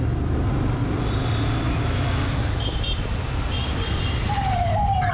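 Ridden motorcycle's engine and street traffic, a steady low rumble. Near the end a siren starts up, its pitch rising and snapping back down about every half second.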